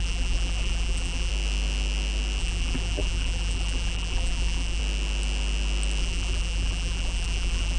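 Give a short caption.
Steady electrical hum and buzz from the recording setup: a strong low mains hum with a thin, steady high tone above it, unchanging throughout, with faint scattered ticks.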